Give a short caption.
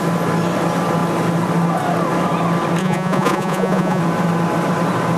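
Steady electric hum and whir of a Sega UFO Catcher claw crane as its claw closes on a plush toy and lifts.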